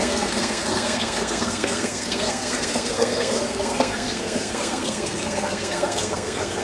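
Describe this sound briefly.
Rinse water draining out of a 1961 Electrolux Dishmaid tabletop dishwasher through its opened drain valve and hose, splashing steadily into a stainless steel sink.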